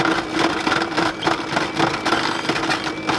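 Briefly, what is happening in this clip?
Goodnature M-1 cold-press juicer's grinder running, shredding ginger and lemon with a dense, fast rattling clatter.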